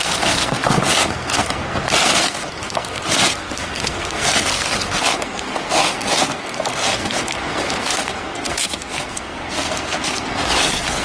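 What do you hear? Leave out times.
Green palm leaves rustling and crackling in irregular bursts as they are handled and pressed against bamboo poles.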